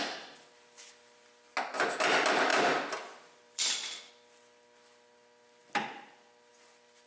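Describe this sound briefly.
Power driver running sheet metal screws into a steel cab corner repair panel in two loud bursts of rapid hammering. Scattered single clicks and knocks of tools and clamps on the sheet metal follow, over a faint steady hum.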